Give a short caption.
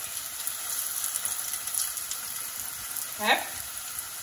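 Breaded cauliflower pieces frying in hot olive oil in a pan: a steady sizzle with scattered small pops as more pieces are laid in.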